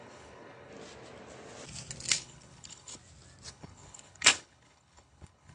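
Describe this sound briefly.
Dry tinder rustling and crackling as it is handled.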